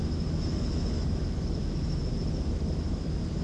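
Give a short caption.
Helicopter in flight heard from inside the cabin: a loud, steady drone of rotor and engine with a thin high whine held above it.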